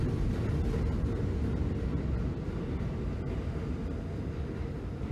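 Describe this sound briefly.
New York City subway train pulling out along the platform: a loud, steady rumble of wheels on rails that eases a little as it leaves.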